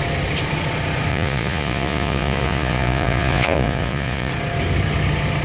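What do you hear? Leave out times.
JCB 3DX backhoe loader's diesel engine running steadily.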